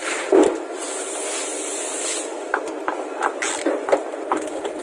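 Hand tools handled at a plastic filter housing cap under a vehicle: a sharp knock about half a second in, then scattered light metallic clicks and taps as a socket on a long extension is fitted to the cap and turned to snug it.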